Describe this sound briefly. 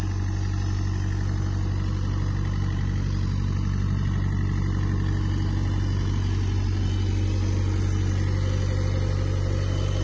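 Towable diesel site air compressor running steadily with a low engine hum.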